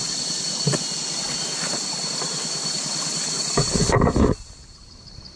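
Insects chirring steadily in a high, even drone. A short burst of voice comes about four seconds in, and right after it the sound drops away abruptly to a much quieter hush.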